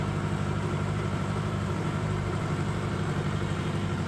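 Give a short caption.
Farm tractor engine running at a steady low speed as the tractor drives across a field.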